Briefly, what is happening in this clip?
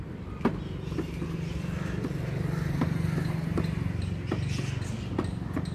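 Hard plastic wheels of a toddler's ride-on toy bike rolling over brick paving: a low rumble, with irregular clicks and knocks as the wheels jolt over the joints between the bricks.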